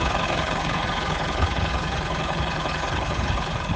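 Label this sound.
tractor engine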